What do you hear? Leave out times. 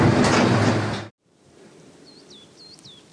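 Poma gondola lift running: a steady low machine hum.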